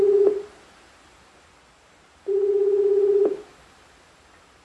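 Japanese telephone ringback tone, the sign that the called line is ringing and not yet answered: a warbling tone in one-second bursts, one ending about half a second in and another from about two and a half to three and a half seconds in.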